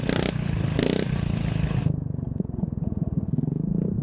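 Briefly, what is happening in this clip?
Yerf Dog 3203 kart's ungoverned 420cc Predator single-cylinder engine running under load on a dirt track.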